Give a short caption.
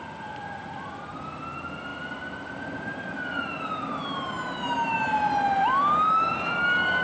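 Fire engine and chief's vehicle sirens wailing, two sirens overlapping in rising and falling sweeps, while a loud rush of engine and road noise builds as the apparatus passes close.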